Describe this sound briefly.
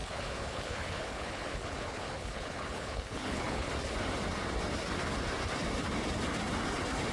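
Ocean surf breaking and washing in, with wind buffeting the microphone in a low rumble.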